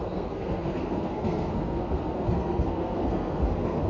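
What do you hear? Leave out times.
R62A subway car running at speed, heard from inside the car: a steady low rumble of wheels and motors with irregular clacks from the rails.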